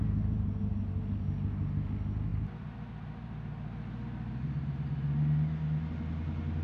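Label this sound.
car engine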